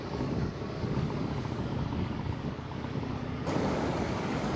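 Honda Shadow ACE 750 cruiser's V-twin engine running steadily under way, mixed with wind rushing past the microphone. About three and a half seconds in the sound shifts abruptly, becoming brighter and a little louder.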